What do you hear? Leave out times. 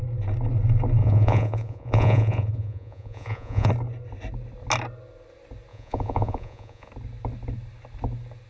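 Bicycle riding noise picked up through a handlebar-mounted GoPro Hero 4 in its housing: a steady low rumble from the tyres and bars on concrete sidewalk, with sharp knocks as the wheels cross the pavement joints.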